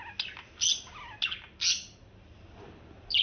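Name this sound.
budgerigar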